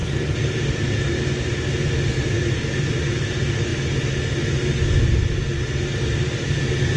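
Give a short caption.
Steady hum of a hydronic snowmelt system's boiler room in operation: Munchkin gas boilers firing and circulator pumps running.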